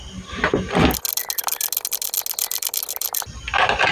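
Ratchet wrench clicking rapidly, about a dozen clicks a second for two seconds, as a nut is tightened on a terminal bolt. A few sharp metallic knocks follow near the end.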